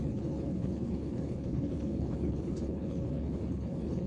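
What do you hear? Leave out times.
Steady jet airliner cabin noise in flight: an even, deep drone of turbofan engine and airflow, with a thin steady tone running through it.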